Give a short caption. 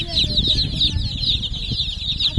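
A crowd of baby chicks peeping all at once: a dense, unbroken chorus of high cheeps with no pause.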